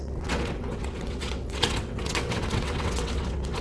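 Plastic zipper storage bag crinkling as it is pulled open and handled, a steady run of small crackles.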